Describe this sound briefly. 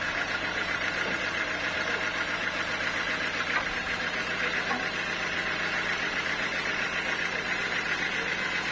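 Sawmill machinery running with a steady hum.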